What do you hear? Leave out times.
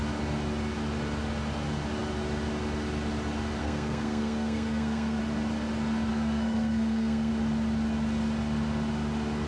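Running sugar mill machinery: electric motors, gearboxes and conveyors making a steady drone with a constant low hum.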